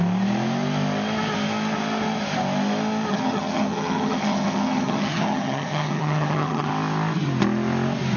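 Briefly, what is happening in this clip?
Modified off-road 4x4 truck engines revving hard, rising and falling again and again as the trucks climb a muddy slope with their wheels spinning.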